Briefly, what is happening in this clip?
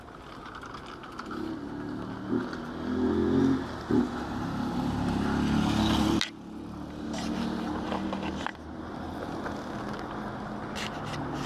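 A motor vehicle's engine grows steadily louder as it comes closer.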